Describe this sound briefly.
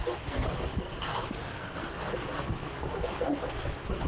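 Piglets snuffling and grunting softly as they nuzzle each other on a cloth blanket.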